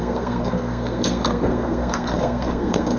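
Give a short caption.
Scattered small clicks and taps of hands handling a V59 LCD controller board.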